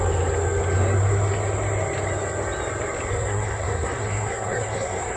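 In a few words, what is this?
model train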